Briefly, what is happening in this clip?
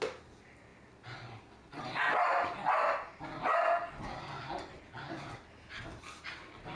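Dogs barking and growling at play as they chase a balloon.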